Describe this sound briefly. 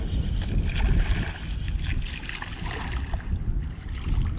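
Water lapping and splashing with wind rumbling on the microphone, and a few light clicks.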